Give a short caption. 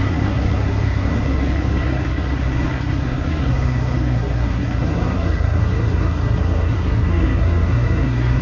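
ODES 650 ATV engine running steadily at low speed, its pitch rising and falling a little with the throttle.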